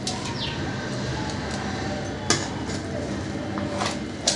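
Light clinks and taps of a steel serving spoon against a stainless steel plate as rice is dished out: a few scattered taps, the loudest about halfway through and two close together near the end, over low room noise. A short high chirp falls in pitch just after the start.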